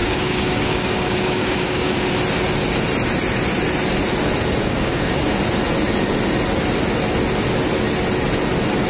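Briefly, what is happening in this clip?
Steady, loud noise of a running Supertec Cat 5/Cat 6 cable filler extrusion line, with its extruder and take-up capstans working, and a faint steady tone under it.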